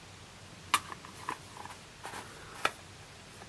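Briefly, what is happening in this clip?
Plastic wafer carrier and its snap lid being handled.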